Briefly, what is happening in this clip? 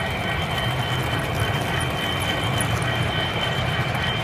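HO scale model freight cars rolling past on sectional track.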